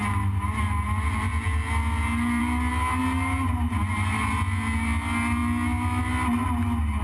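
Toyota Corolla race car's engine heard from inside the cabin under hard acceleration, over a heavy low rumble. The revs climb for about three and a half seconds, drop, build again and fall near the end.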